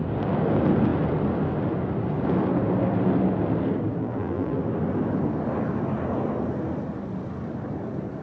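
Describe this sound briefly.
Jet engines of a formation of Black Eagles T-50B jets flying overhead: a loud, deep, rumbling roar that swells and wavers.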